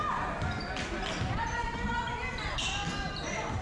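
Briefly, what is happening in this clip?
Basketball game sounds: the ball bouncing on a hardwood court amid background voices of players and spectators, echoing in a gymnasium.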